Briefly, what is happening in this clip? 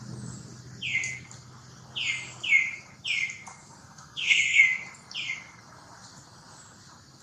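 A bird calling over and over.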